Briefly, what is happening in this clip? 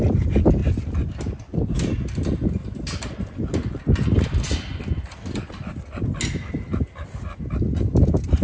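American Bully dogs making noise in a kennel, among scattered clicks and knocks.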